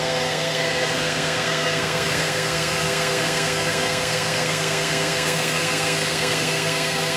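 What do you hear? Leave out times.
Cooling fans of a running desktop PC, among them a clear LED case fan set under the graphics card, giving a steady whirring hum with a low drone and a few fixed higher tones.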